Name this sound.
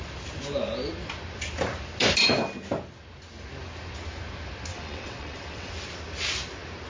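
knock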